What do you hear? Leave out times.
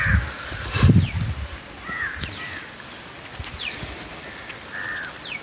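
Birds calling outdoors: short, hoarse, arched calls repeated several times, with thin falling whistles in between.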